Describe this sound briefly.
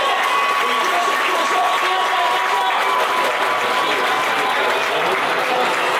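Stadium ambience: a public-address announcer's voice over continuous clapping and crowd noise from the spectators.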